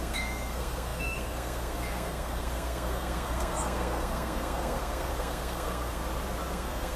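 A few brief, scattered high ringing notes, each a single steady pitch, over a steady low hum and background hiss.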